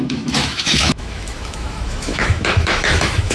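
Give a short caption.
Scattered short knocks and scrapes from a dog's paws striking and scrabbling against a cabinet front as it jumps up again and again.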